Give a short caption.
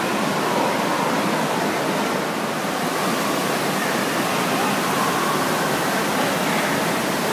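Indoor water park din: a steady rush of flowing and splashing water echoing through the hall, with faint distant voices now and then.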